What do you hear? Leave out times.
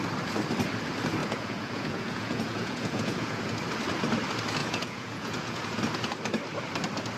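Small-gauge steam railway train rolling along its track: steady wheel-on-rail noise with a continuous clickety-clack of the wheels over the rails.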